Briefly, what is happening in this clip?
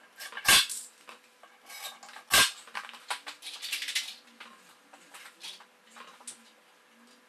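A series of sharp knocks and clacks while working on an MDF shelving carcass.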